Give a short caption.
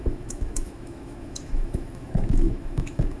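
Light, irregular clicks and taps of a stylus on a drawing tablet during handwriting, a dozen or so, unevenly spaced.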